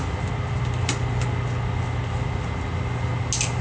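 A few light clicks and taps of a small magnetic-tip screwdriver and tiny screws as the LED panel's mounting screws are taken out of a netbook's screen frame, over a steady low hum.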